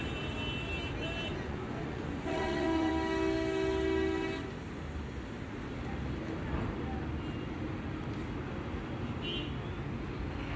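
Horns honking over a steady rumble of engines: a higher-pitched horn sounding for about a second and a half, then a loud, low two-note horn blast lasting about two seconds, and a short high beep near the end.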